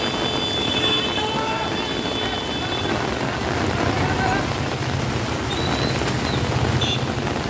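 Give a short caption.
Heavy monsoon rain pouring down on a city street, a loud steady hiss of rain and running water.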